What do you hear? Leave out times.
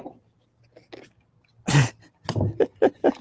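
A long cardboard shipping tube being handled and set down on a wooden table: a string of irregular knocks, scrapes and rustles.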